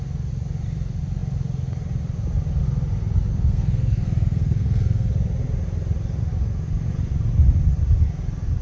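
A steady low rumble, swelling slightly near the end.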